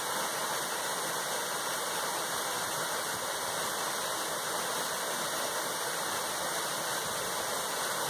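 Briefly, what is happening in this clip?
Waterfall pouring down a rock face and splashing into a pool below: a steady, even rush of falling water.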